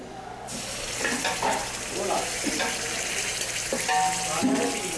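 Spiced onion gravy sizzling in hot oil in a pan as it is stirred, with scattered knocks of the stirring utensil against the pan. The sizzle starts under a second in.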